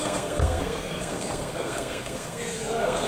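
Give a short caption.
Darts striking a Winmau Blade bristle dartboard.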